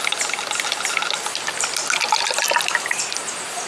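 CVT transmission fluid pouring from a quart bottle into a funnel in the transmission fill tube. The fluid runs steadily, with a quick run of sharper glugs and splashes about two seconds in, and thins to a trickle near the end as the bottle empties.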